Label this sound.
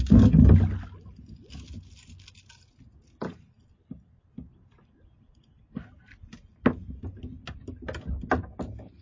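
fish handling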